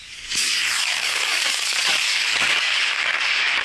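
A high-power model rocket motor ignites about half a second in and burns loudly for about three and a half seconds. It is a rushing hiss that sweeps downward in tone as the rocket climbs, then cuts off suddenly at burnout.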